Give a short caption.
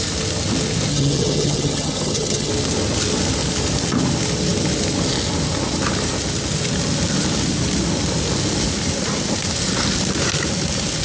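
Thin slices of seasoned beef sizzling on a hot grill grate: a steady sizzle with a few sharp pops scattered through it.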